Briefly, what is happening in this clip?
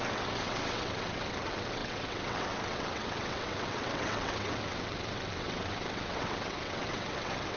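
O.S. 95V glow engine of a radio-controlled model plane running at idle, heard close up from the plane's own nose.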